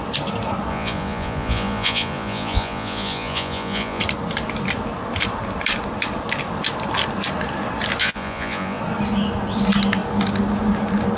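Scattered light plastic clicks and taps from a Plarail toy train's motor chassis being handled and turned over in the hand, the sharpest click about five and a half seconds in.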